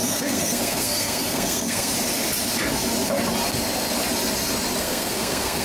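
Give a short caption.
Fully automatic single-roll kitchen towel packing machine running: a steady mechanical rumble with irregular sharp knocks and clacks as the rolls feed through the mechanism.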